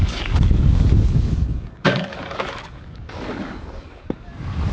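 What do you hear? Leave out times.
Wind buffeting the microphone of a camera moving down a ski run, a heavy low rumble over the scrape of snowboards sliding on packed snow.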